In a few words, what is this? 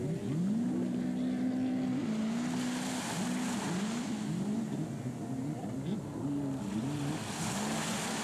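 jet ski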